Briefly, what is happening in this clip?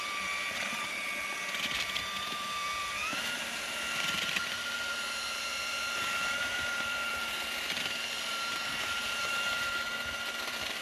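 Eibenstock twin-paddle electric mortar mixer running steadily while its paddles churn hot-mixed lime mortar in a galvanised dustbin.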